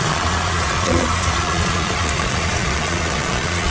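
Steady hiss of water from a garden hose running over the roof, heard muffled from inside the attic below during a leak test around the skylight.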